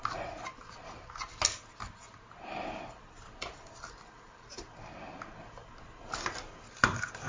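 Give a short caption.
Plastic clicks, knocks and rattles from a Dyson V10 cordless vacuum's motor housing being handled and worked by hand to free its cover. The clicks are scattered.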